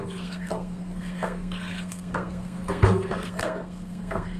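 Corn masa dough being kneaded by hand in a plastic bowl: irregular pressing and squelching strokes, with the bowl knocking against a stainless steel table, about two a second. The strokes are loudest at the start and about three seconds in.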